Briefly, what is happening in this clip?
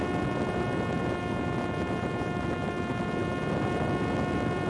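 Parrot Disco fixed-wing drone's electric motor and propeller whining at a steady pitch, heard on board in flight over a heavy rush of wind.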